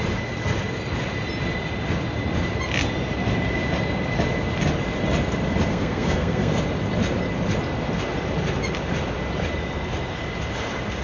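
Freight train of autorack cars rolling past close by: a steady rumble of steel wheels on rail, with frequent clicks over rail joints and a thin, steady high whine.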